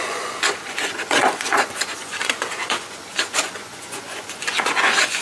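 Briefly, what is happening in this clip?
Paper handling as the pages of a softcover rulebook are turned.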